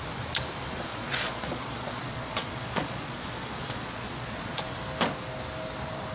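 Insects droning steadily in one high, continuous pitch, with about six soft clicks and taps of hands working meat on a plate and a squeeze bottle being handled.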